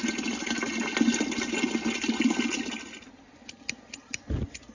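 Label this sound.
pouring water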